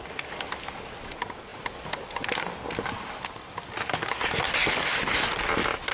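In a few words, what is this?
rustling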